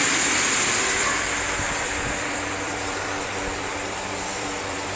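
Steady drone of automatic wood door pressing-line machinery, with a roller conveyor carrying a door panel: a constant low hum and a constant high whine, with a rushing hiss that fades over the first couple of seconds.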